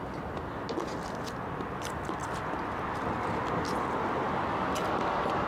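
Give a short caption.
Crisp romaine lettuce leaves being pulled apart and handled, giving a few short sharp snaps over a steady background hiss.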